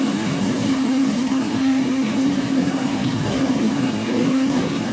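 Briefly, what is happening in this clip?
Electric soybean grinder motor running with a steady, constant-pitched hum while soaked soybeans are ground into soy milk for tofu.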